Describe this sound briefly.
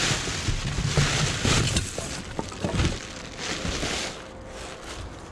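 Black plastic rubbish bags rustling and crinkling in uneven waves as they are pulled about.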